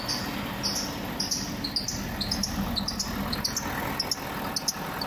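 Multi-grooved drive belt of a hydraulic pump slipping on its magnetic clutch pulley under about 1400 psi of load, giving a run of short, high, bird-like chirps that come quicker toward the end, over the steady running of the V8 diesel engine. The slipping points to too little belt tension, which the mechanics put down to the spring tensioner.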